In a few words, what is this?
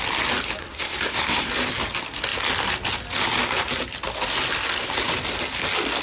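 packing paper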